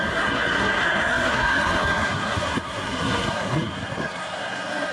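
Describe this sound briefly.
Small gas-turbine engine of a radio-controlled scale CH-53A helicopter in flight, giving a steady high whine with rotor and air noise beneath.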